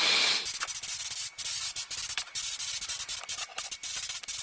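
Gravity-feed spray gun spraying etch primer: a steady hiss for about the first half second, then a rapid, choppy run of short hissing bursts.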